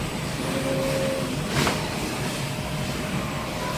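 Steady low background hum of a room, with a brief soft rustle about two seconds in as clothes in a suitcase are handled.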